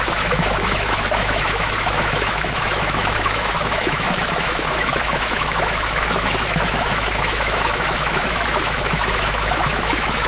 Punnetts Town, UK - Flitterbrook Stream, East Sussex
This small stream is located in a ghyll - a small but deep wooded valley in East Sussex. A public footpath bisects the stream and is crossed by a small bridge. The recorder was placed close to two small drops in the sandstone stream bed. We haven't had much rain recently so the flow was fairly light. There were several Blackbirds 'chinking' nearby. Tascam DR-05 with wind muff.